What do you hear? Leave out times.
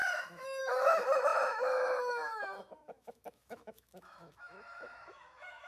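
Aseel roosters crowing and clucking: a series of separate calls.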